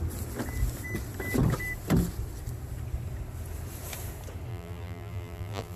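The door of a 2018 Toyota Tacoma pickup being opened: two sharp latch clunks about a second and a half and two seconds in, with a few short high beeps just before them.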